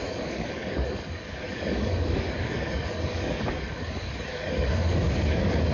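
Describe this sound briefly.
Freight train passing over a grade crossing.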